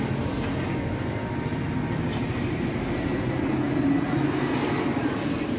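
Road traffic: vehicle engines running close by in a steady low rumble, swelling slightly about four seconds in.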